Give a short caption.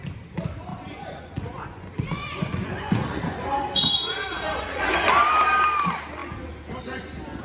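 Basketball game sounds in a gym: a ball bouncing on the hardwood floor, sneakers squeaking, and players and spectators calling out.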